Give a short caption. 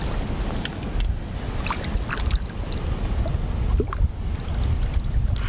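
Wind noise on the camera microphone, a steady low rumble, with scattered sharp clicks and ticks.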